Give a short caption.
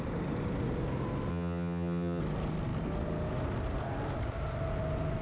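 Racing kart engine running hard, heard onboard with heavy wind rumble on the microphone.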